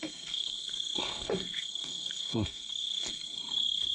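Steady high-pitched chorus of crickets and other night insects. Over it come a few light clicks and knocks, and a short falling grunt a little under two and a half seconds in.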